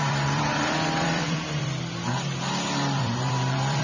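Suzuki Jimny 4x4's engine held at high, steady revs as it works through deep mud, the revs dipping briefly a few times.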